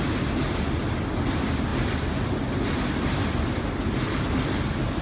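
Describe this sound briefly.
Korail Seoul Subway Line 1 resistance-controlled electric multiple unit crossing the steel Hangang Railway Bridge.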